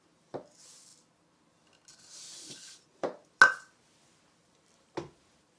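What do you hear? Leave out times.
Electric tilt-head stand mixer running steadily as it mixes oatmeal batter in its steel bowl.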